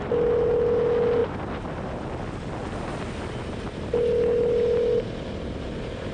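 Wind rushing over the camera microphone on a moving motorcycle. Two steady single-pitch tones of about a second each sound over it, one near the start and one about four seconds in.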